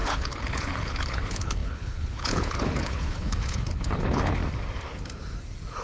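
Mountain bike rolling fast down a dirt trail: wind buffeting the microphone and tyre noise on the dirt, with irregular sharp rattles as the bike hits bumps.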